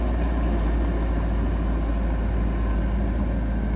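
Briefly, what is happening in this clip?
Small Mitsubishi crawler bulldozer's diesel engine running steadily as the machine pushes and spreads loose soil.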